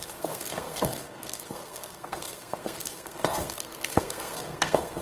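Wooden spoon stirring thick, wet mashed potatoes in a stainless steel pot: irregular squelching, scraping strokes with a few sharper clicks.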